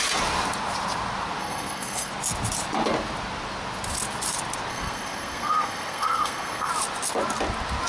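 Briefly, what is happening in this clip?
Wooden-handled folding knife cutting asparagus spears over a small steel bowl.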